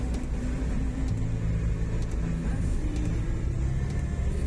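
Car cabin noise while driving on a wet road in heavy rain: a steady low engine and tyre rumble under the hiss of rain and tyre spray.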